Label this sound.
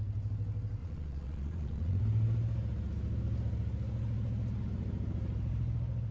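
boat engine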